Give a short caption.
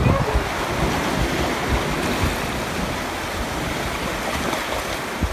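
Sea waves washing and swirling against rocks along a rocky shore, a steady surf noise, with wind gusting on the microphone.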